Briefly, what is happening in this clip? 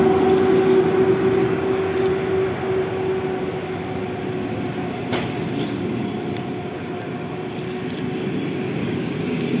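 An EP07 electric locomotive pulls a passenger train slowly out of the station.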